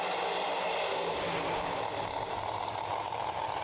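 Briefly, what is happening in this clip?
Drag race car engines idling loudly and steadily as the cars roll toward the starting line; the tone shifts a few times.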